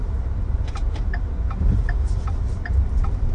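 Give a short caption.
Car engine and road rumble heard from inside the cabin as the vehicle turns.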